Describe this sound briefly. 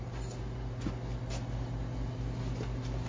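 Steady low hum of bakery workroom machinery, with scattered light clicks and knocks a few times.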